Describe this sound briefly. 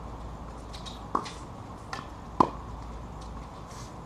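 Tennis rally.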